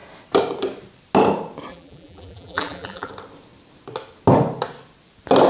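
Kitchen handling noises: about five short, soft knocks and clatters as a stainless steel Thermomix mixing bowl is carried and brought over a plastic funnel and drinking glasses. The loudest comes near the end.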